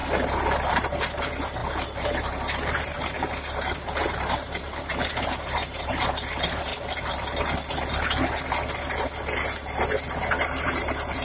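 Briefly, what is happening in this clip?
Deutz-Fahr tractor engine running steadily under load as its rear-mounted trenching implement churns through dry soil, with a dense, irregular crackle and clatter of clods and stones.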